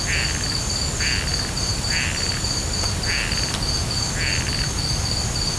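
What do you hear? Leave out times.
Crickets chirring steadily in a fast, even pulse.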